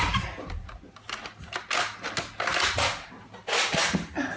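A quick, uneven series of sharp plastic clacks and snaps from toy foam-dart blasters being primed and fired at close range: the loudest comes right at the start, then a cluster follows about two to four and a half seconds in.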